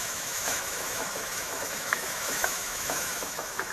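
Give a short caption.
Hot oil and ghee sizzling in a pan around freshly added ground onion and fried onions, a steady hiss with a few sharp pops and crackles.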